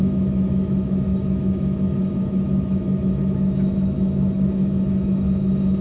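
Steady drone of an airliner's engines and air system heard inside the passenger cabin while the plane is on the ground, with a constant low hum tone over the noise.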